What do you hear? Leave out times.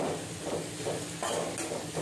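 Metal spatula scraping and knocking against a metal kadai.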